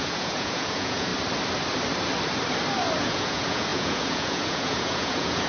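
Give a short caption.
Waterfall pouring over rock into a pool.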